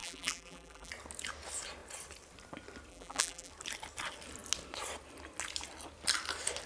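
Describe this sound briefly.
Close-miked eating of fried chicken wings: biting and chewing, with a dense, irregular run of crunches and wet mouth clicks.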